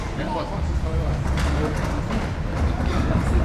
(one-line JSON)
{"title": "Gare d'Aix-en-Provence TGV, Aix-en-Provence, France - hall ambience", "date": "2014-01-11 08:00:00", "description": "Aix-en-Provence TGV station, hall ambience from a 1st floor platform", "latitude": "43.46", "longitude": "5.32", "altitude": "188", "timezone": "Europe/Paris"}